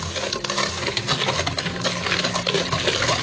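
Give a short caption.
Wire whisk beating eggs, sugar and syrup in a stainless steel bowl: a rapid, continuous clatter and scrape of the wires against the metal, with a wet slosh of the liquid batter.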